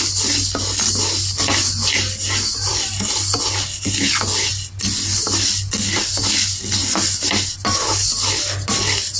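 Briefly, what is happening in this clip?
A wooden paddle stirs and scrapes dry glutinous rice grains around a metal wok, making repeated rasping swishes. This is dry-roasting sticky rice for toasted rice powder.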